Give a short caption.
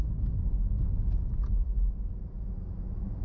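Low, steady rumble of a car's engine and tyres on the road, heard from inside the car.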